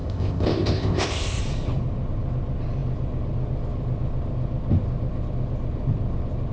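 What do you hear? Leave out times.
Mitsubishi Fuso KL-MP35JM bus's 6M70 naturally aspirated six-cylinder diesel, settling from running into a steady idle as the bus stands at a stop.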